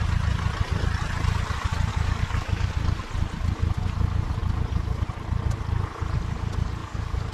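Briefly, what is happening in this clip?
8 hp diesel engine water pump running steadily, with water gushing and splashing from its outlet pipe.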